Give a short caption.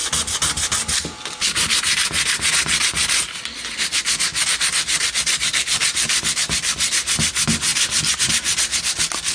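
Sandpaper rubbed by hand in quick back-and-forth strokes over hardened filler on a small metal vise part.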